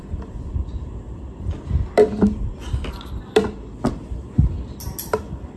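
Empty plastic drink bottle being handled and moved on a wooden table: about half a dozen separate sharp clicks and knocks.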